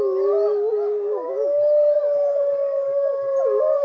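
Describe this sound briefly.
A chorus of several canines howling together: long, overlapping howls that hold their pitch and slowly glide up and down.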